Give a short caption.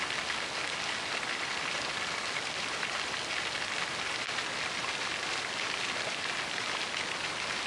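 Pond fountain spraying, its falling water splashing onto the pond surface in a steady, even hiss like rain.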